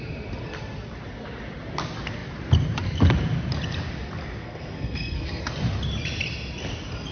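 A badminton rally on a wooden gym floor: sharp racket hits on the shuttlecock and heavy footfalls, loudest about three seconds in, then short shoe squeaks in the second half, all echoing in the large hall.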